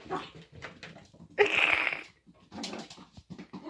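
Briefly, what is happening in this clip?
Small dogs growling at each other while playing.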